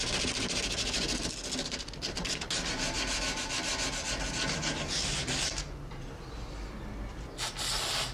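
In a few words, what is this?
belt sander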